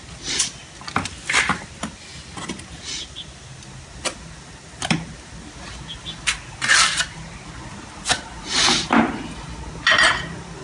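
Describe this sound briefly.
Notched steel trowel scraping mortar out of a bucket and spreading it over the back of a floor tile: many short, irregular scraping strokes, back-buttering the tile before it is laid.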